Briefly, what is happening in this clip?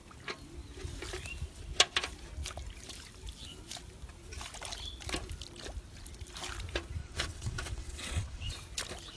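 Hands groping through mud and shallow water in a rice-field drain, searching for fish: scattered small splashes, wet squelches and dribbles at irregular intervals, over a low rumble.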